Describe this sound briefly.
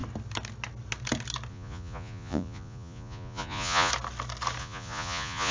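Hands working loose, fibrous potting media around a seedling's roots.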